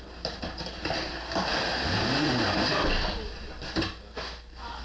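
Cardboard box of a Beyblade Destroyer Dome set being opened by hand: handling rustles and small clicks of the packaging, with a louder scraping of cardboard against cardboard about one and a half seconds in that lasts about a second and a half.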